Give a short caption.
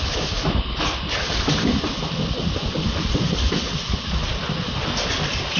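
Hand sanding a primed car bonnet: abrasive paper on a sanding pad rubbing back and forth over the primer in a rasping hiss that swells and fades with each stroke, with a couple of short knocks.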